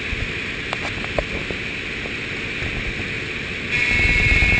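Propeller plane's engine running steadily, with wind rushing past the open jump door. About four seconds in, the noise gets louder and a steady higher tone joins in.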